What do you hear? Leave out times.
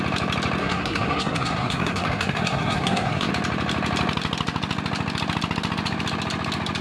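Single-cylinder diesel engine running steadily, driving a tube-well pump by a flat belt.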